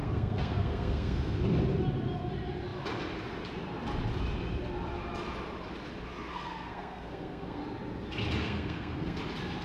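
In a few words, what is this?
ice hockey game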